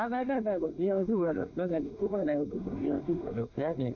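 A man's voice speaking without pause in Burmese: a monk giving a Dhamma talk.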